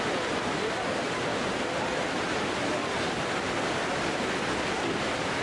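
Kegon Falls, a tall waterfall plunging into its gorge, heard as a steady, unbroken rush of falling water.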